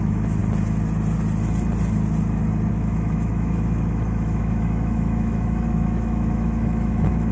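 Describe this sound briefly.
Lada Niva's engine running steadily as the 4x4 drives through deep snow, heard from inside the cabin.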